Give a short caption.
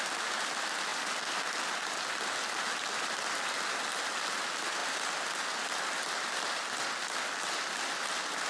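Large theatre audience applauding.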